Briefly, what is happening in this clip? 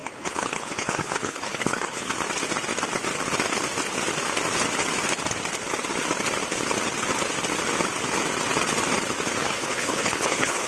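Heavy rain falling, a dense steady hiss of drops.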